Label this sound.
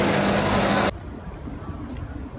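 crow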